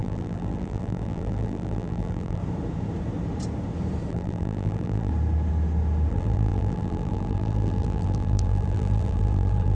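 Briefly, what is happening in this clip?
Steady low rumble of an SRT high-speed train (KTX-Sancheon type) heard from inside its driver's cab as it creeps slowly into the station.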